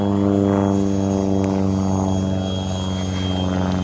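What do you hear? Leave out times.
Phase 3 F-16 RC model jet flying overhead: a steady drone with a thin high whine above it, the pitch easing down slightly as it goes.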